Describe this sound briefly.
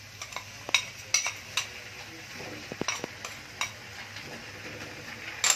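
Irregular sharp clicks and taps of a utensil against a container and the wok as ground spice paste is scraped out onto raw chicken pieces, over a faint steady sizzle from the wok on medium heat.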